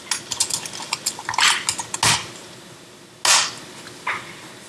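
Typing on a computer keyboard: a run of quick, light key clicks, then two sharper, louder single clicks a little over a second apart, the second about three and a half seconds in.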